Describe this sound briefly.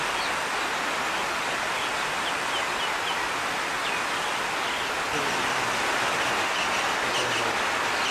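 Steady rushing outdoor noise with small birds chirping in short high notes scattered throughout.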